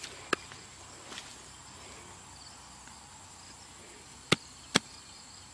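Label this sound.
digging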